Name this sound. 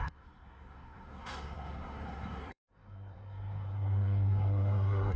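vehicle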